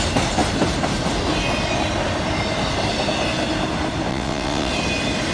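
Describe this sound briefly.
A fast-moving double-stack intermodal freight train passing close by: steady rolling noise of steel wheels on the rails under loaded container well cars, with faint high-pitched squeals coming and going.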